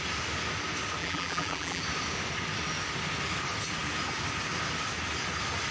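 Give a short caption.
A long rake of cement-loaded BOXN open box wagons rolling past at speed: a steady, loud rumble and clatter of wheels on rails.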